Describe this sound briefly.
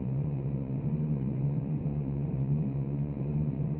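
Airbus A319 jet engines at low taxi power, heard inside the cabin as a steady drone with a low hum.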